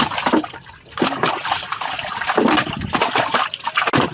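Irregular water splashes and sloshing from a drag net crowded with small fish, as hands scoop through the fish in shallow water.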